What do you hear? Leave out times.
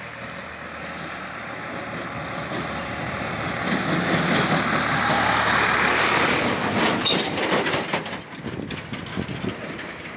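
Farm tractor towing a trailer coming up and passing close by.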